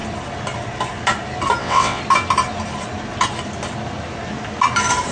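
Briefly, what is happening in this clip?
A spatula clinking and scraping against a frying pan as prawns and chillies are stirred in oil.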